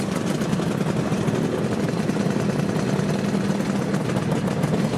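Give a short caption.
Several motor scooter engines running together, idling steadily, with now and then one revving up and dropping back.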